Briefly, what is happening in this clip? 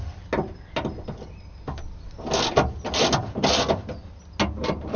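Ratchet wrench loosening the bolts of a metal cover plate on an old truck.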